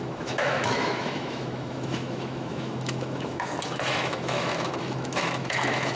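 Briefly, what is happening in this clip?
Gloved hands working on wiring and plastic connectors in a car's engine bay: scattered light clicks and knocks, about seven over the stretch, over a faint steady low hum.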